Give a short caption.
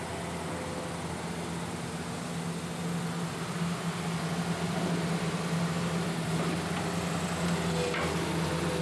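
Komatsu SAA6D102E-2 turbo diesel engine of a Komatsu PC200LC-7 excavator running steadily, with a few sharp metallic knocks scattered through.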